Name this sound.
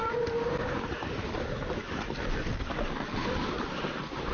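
e-bike motor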